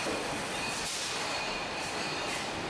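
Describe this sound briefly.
Production-line machinery in a sparkling-wine factory hall, conveyors running with a loud, steady clattering din.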